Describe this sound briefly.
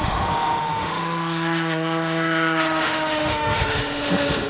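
Model aircraft's Super Tigre 25cc glow engine running at speed in flight.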